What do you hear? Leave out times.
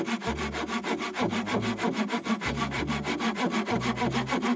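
Hand saw cutting through a wooden board, with quick, even back-and-forth strokes.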